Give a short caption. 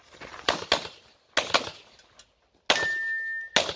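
Rapid pistol fire from a Carry Optics competition pistol: dozens of shots in quick pairs and strings, broken by short pauses.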